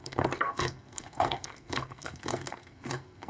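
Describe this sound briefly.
Clear slime with heart-shaped sequins being squeezed, stretched and poked by hand, giving a run of irregular sharp pops and clicks.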